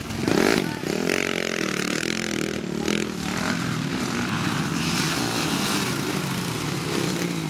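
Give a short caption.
Motocross motorcycle engines revving hard and easing off, several at once, their pitch rising and falling as the bikes race over the dirt track.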